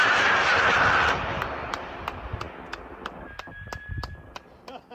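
Model rocket motor's rushing exhaust noise fading as the rocket climbs away, dying out about one and a half seconds in. After that only faint scattered clicks.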